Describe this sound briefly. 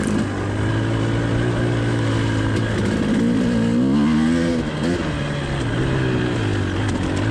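Two-stroke 300cc dirt bike engine, a fuel-injected Husqvarna TE 300i, running under a rider's throttle.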